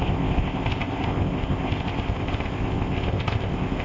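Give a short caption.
Steady wind rush buffeting the microphone of a camera on a moving road bicycle, with road and tyre noise underneath and a few light clicks.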